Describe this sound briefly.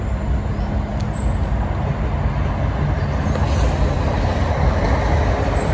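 Steady low rumble with small birds chirping now and then.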